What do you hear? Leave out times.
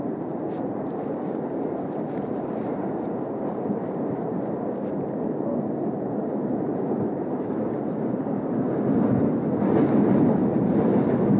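Subway train running.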